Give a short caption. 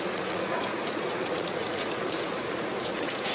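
Small scissors snipping at a crinkly plastic treat wrapper: scattered sharp little clicks and rustles over a steady background hiss.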